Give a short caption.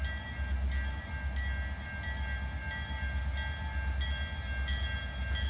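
Railroad crossing bells ringing in a steady, rapid repeating pattern over a low rumble.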